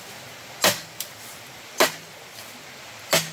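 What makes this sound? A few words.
chopping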